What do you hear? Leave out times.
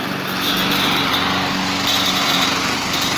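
Honda walk-behind lawn mower's single-cylinder four-stroke engine running steadily at mowing speed while it is pushed through grass, the blade cutting. The pitch holds constant, with small dips in level now and then.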